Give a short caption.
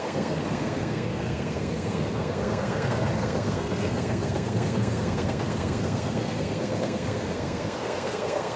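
Intermodal freight train cars rolling past close by: a steady rumble and clatter of steel wheels on the rails.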